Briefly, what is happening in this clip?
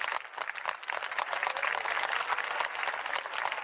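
A large crowd applauding, a dense steady patter of many hands clapping, as a fireworks display ends.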